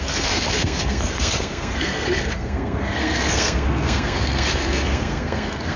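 Baitcasting reel being cranked to retrieve a lure, a raspy whirring that comes in short runs, with a sharp click about half a second in.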